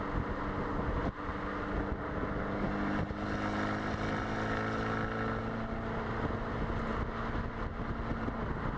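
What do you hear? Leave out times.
Fiat Abarth 595's 1.4-litre turbocharged four-cylinder exhaust at a steady motorway cruise.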